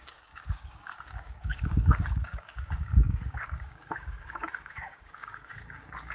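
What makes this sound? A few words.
pouring water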